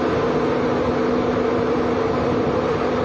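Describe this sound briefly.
Class 91 electric locomotive humming loudly and steadily at a standstill.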